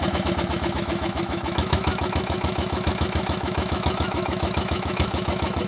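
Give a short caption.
Peter 16 HP diesel engine running on test with a regular, rapid exhaust beat.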